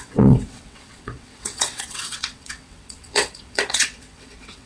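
Sparse small clicks and taps of a screwdriver and plastic parts as the body screw of an OO gauge model locomotive is undone and the model is handled, with a louder knock near the start.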